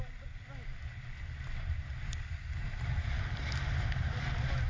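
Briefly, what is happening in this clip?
Wooden horn sledge sliding fast over packed snow, its runners hissing and scraping, under heavy wind rumble on the camera microphone.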